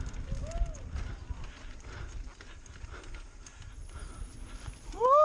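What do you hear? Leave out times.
Mountain bike rolling down a dirt singletrack: a steady low rumble of tyres and wind on the camera, with scattered light rattles.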